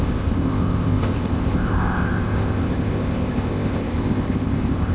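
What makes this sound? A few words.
siren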